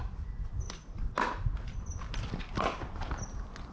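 Pickleball paddles hitting a plastic pickleball in a rally: three sharp pocks about a second and a half apart, with footsteps on the court between them.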